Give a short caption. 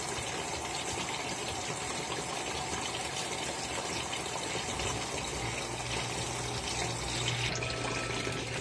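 Electrolux LAI17 top-load washing machine taking in water at the high level while agitating the load: a steady rush of inlet water with churning in the drum.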